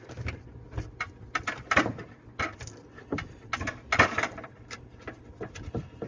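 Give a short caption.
Irregular small clicks, taps and scrapes of a brass compression nut and fitting being handled and threaded together by hand on 1/4-inch ice-maker supply tubing, with a few sharper taps among them.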